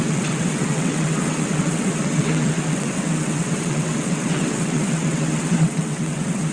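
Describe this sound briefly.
Steady low rumble and hiss of background noise.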